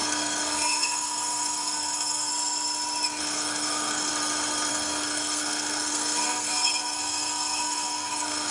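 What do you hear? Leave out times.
Bandsaw running and cutting through a wooden block, a steady machine hum under the blade's cutting hiss, which changes several times as the wood is fed and turned.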